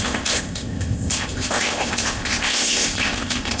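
Plastic bag of pork rind panko crinkling as a spoon scoops out the crumbs: a quiet, irregular run of small crackles and clicks.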